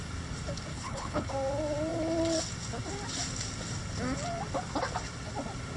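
Backyard chickens clucking, with one drawn-out wavering call about one and a half seconds in that lasts about a second, and a few short clucks later on.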